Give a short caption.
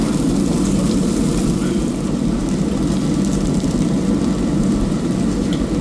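Food sizzling on a Japanese barbecue grill over a steady low rumble, with a few light clicks.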